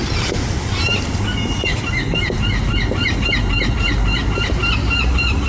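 A flock of geese honking, many short overlapping calls that grow busier about a second in. A few sharp knocks stand out over a steady low rumble.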